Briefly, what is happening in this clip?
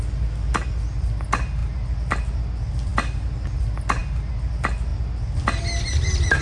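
Chicken meat being pounded with a wooden mallet on a stone slab.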